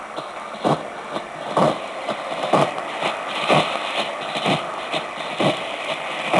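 Shortwave radio tuned to 6300 kHz, its speaker giving steady static and hiss with a regular pulse about once a second: the sound of a jamming transmission on the frequency, which the receiver's display labels "JAMMER".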